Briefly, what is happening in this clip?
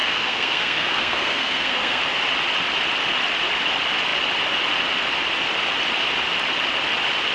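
Steady, even rushing of river water.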